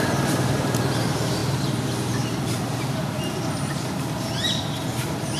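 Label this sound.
animal call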